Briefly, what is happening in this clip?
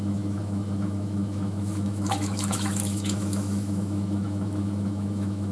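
Electric potter's wheel running with a steady motor hum while wet hands shape a spinning clay vase.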